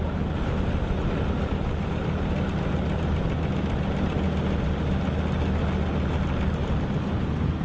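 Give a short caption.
Volvo BM ST257 combine harvester running as it threshes barley.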